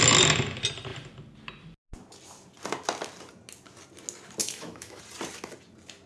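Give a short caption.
Vintage ice shaver rasping through ice.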